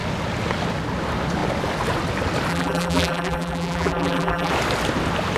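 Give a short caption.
Wind buffeting the microphone over the wash of river water lapping across a flooded walkway.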